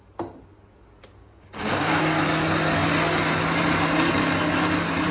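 A couple of light knocks, then, about one and a half seconds in, a countertop blender is switched on and runs steadily with a loud, even motor hum, churning a half-filled jar of thick cultured cream to separate out butter.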